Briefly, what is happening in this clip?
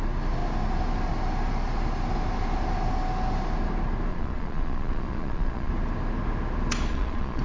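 Steady loud rumble of running machinery with a constant hum.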